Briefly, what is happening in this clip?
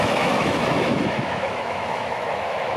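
Class 47 diesel locomotive passing close by: its Sulzer V12 diesel engine running and its wheels running on the rails.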